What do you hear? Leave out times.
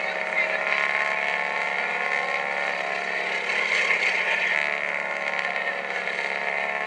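Radial engines of Boeing Stearman biplanes droning steadily overhead, their pitch rising and falling slowly as the aircraft pass.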